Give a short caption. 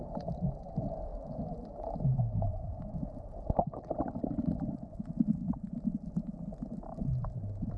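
Muffled underwater sound picked up by a submerged camera: low rumbling and gurgling of water moving around it.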